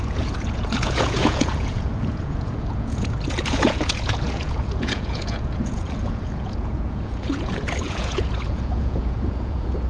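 Water sloshing and splashing against a kayak as a small hooked snook is brought to the side, with a few short splashes over a steady low wind rumble on the microphone.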